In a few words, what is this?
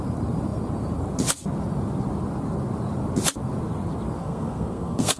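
air rifle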